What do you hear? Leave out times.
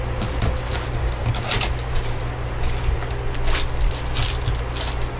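Foil wrappers of Bowman Chrome baseball card packs crinkling and rustling as the packs are handled and torn open, with short clicks of cards and packs being set down.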